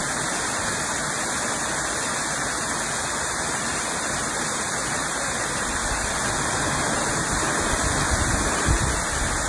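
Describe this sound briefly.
A stream rushing over a weir.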